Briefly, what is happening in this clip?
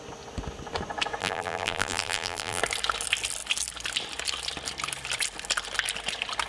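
A twin-shaft metal shredder runs with a steady hum.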